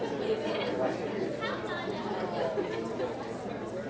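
Several people chattering at once, their voices overlapping into a steady hubbub with no single speaker standing out.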